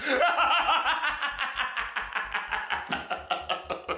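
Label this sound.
laughter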